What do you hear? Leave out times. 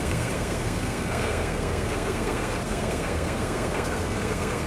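Steady rumble of a moving riverboat: engine and churning water mixed with wind on the microphone.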